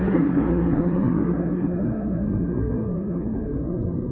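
A gong ringing out after being struck, its long ring slowly dying away, the high overtones fading first.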